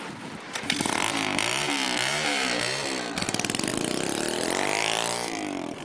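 Small Kawasaki KX dirt bike engine revved in about four quick blips, then climbing steadily in pitch as the bike pulls away, and easing off near the end.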